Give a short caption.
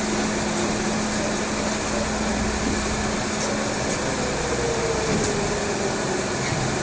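Trolleybus riding, heard from inside the cabin.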